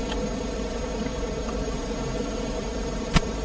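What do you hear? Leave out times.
A steady low buzzing hum.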